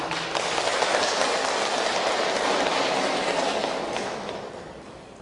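Audience applauding, a dense patter of clapping for about four seconds that then dies away.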